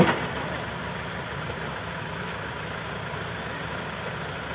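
Heavy diesel engine idling steadily, with one brief loud knock about a quarter of a second in.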